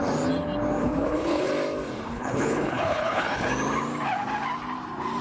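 Drift cars' engines revving hard, their pitch rising and falling, with tyres skidding and squealing as the cars slide sideways.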